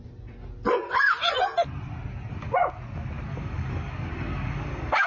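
Dogs barking: a drawn-out, wavering bark about half a second in, then short single barks near the middle and again near the end, over steady background noise.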